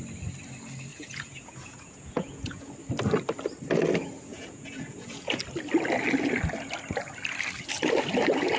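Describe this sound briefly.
Small boat being paddled along a river.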